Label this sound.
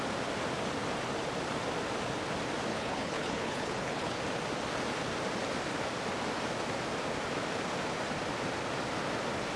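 waterfall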